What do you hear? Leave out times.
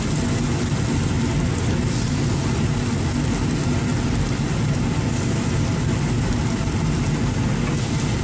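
Meatballs frying in a takoyaki pan: a steady sizzle over a continuous low rumble.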